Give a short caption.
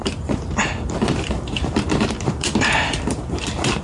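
Hard plastic clicks and knocks of a DeWalt DCA1820 battery adapter being worked in and out of an 18-volt tool's battery well, irregular and stiff-fitting.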